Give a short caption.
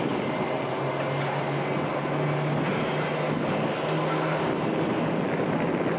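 Steady airport-ramp engine drone with a low hum that slowly rises in pitch, with wind on the microphone.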